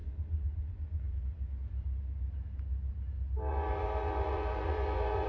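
Air horn of an approaching freight train's lead locomotive, a GE D9-44CW. A horn chord fades out at the start, and a new long blast begins about three seconds in, over a steady low rumble.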